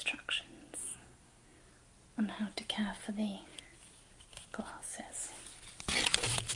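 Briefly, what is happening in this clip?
Soft whispering in a few short phrases, with light paper handling clicks from a small printed leaflet being turned over.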